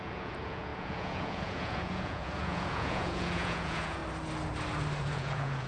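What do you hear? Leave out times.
Grumman E-2C Hawkeye's twin turboprop engines running at high power as it takes off and flies past: a steady propeller drone over a loud rushing noise.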